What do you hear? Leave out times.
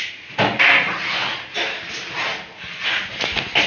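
Irregular knocks, bumps and rustles of handling, with a few sharp clicks, as the phone is moved over and behind a washing machine. There is no steady motor or water sound.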